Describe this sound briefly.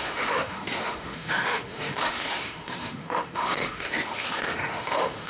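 Walnut shells cracking and crunching one after another under a slowly rolling car tyre.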